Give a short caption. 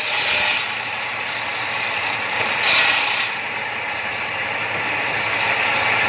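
Bench-mounted circular saw ripping wooden boards lengthwise. It runs steadily, and the sound grows louder and harsher each time a board is pushed through the blade: several cuts in a row, with lighter running in between.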